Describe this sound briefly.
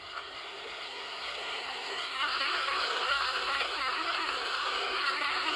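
Airbus A318 jet engines running, a loud rush with a steady high whine.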